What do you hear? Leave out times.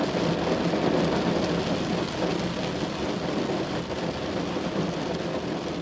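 Heavy rain falling on a car, a soft steady patter that slowly fades out.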